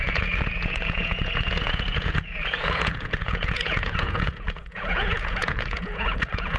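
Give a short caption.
Onboard sound of a Traxxas Grave Digger RC monster truck driving over grass and dirt. Its motor and gears whine, rising and falling in pitch with the throttle, over a steady rumble of tyres and wind on the truck-mounted camera. Frequent knocks come from the chassis bouncing over bumps.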